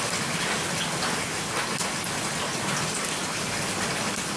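Wood fire crackling: a steady hiss with a few sharp pops now and then.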